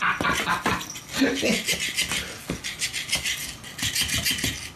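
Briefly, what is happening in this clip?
A motorized Flippity Fish plush cat toy flopping and slapping against a cat that claws and kicks at it.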